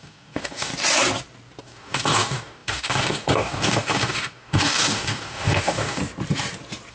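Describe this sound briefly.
Cardboard mailer box being handled.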